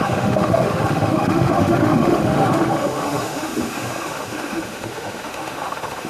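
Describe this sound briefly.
Underwater bubbling rumble from a scuba diver's exhaled breath.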